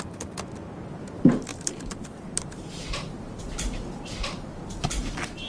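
Light, scattered clicks and taps of small objects being handled, with one louder knock just under one and a half seconds in and a brief high squeak near the end.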